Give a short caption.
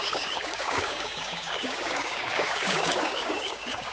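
Frog chorus: many short, high, repeated chirps and trills overlapping throughout. A few sudden sharp knocks stand out.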